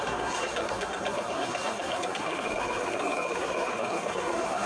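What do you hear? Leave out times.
Milling cutter on a horizontal machine spindle cutting metal along a slot in a stamping press's base-plate table, being re-machined.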